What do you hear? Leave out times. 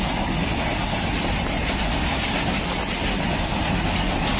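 Covered goods wagons of an Indian Railways BCNA freight rake rolling past close by, their wheels clattering steadily over the rail joints.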